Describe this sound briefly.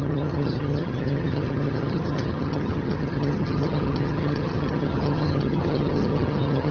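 Steady low engine and road rumble heard from inside the cabin of a moving car.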